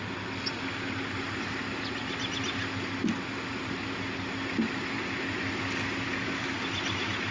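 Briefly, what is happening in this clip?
GE B23-7R 'Super 7' diesel locomotives approaching slowly, their engine drone steady and growing slowly louder. Several short dull thumps stand out above it, and faint bird chirps come through now and then.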